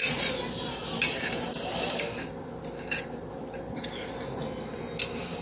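A metal fork clinking and scraping against a ceramic plate a few times as food is picked up: several short sharp clicks spread through, the first one, just after the start, the loudest.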